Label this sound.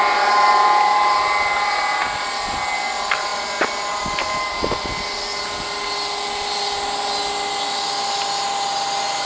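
engine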